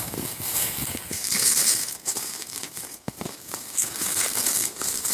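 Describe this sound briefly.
Irregular crackling and rustling of dry twigs and pine debris as someone walks and brushes through pine trees.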